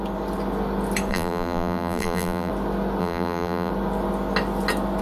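A few faint clicks of a fork against a dinner plate, in pairs, as it works into cheesy pasta, over a steady electrical hum in the room.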